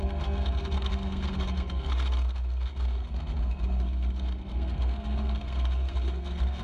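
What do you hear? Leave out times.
Caterham Seven race car's engine heard from the cockpit at racing speed, rising in pitch as it accelerates and dropping back each time the driver lifts or shifts for a corner, several times over. A deep, steady rumble runs underneath.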